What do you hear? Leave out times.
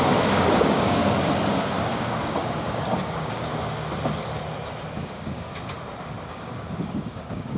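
JR Hokkaido KiHa 261 series diesel express train pulling out and running off into the distance, its engine and running noise fading steadily.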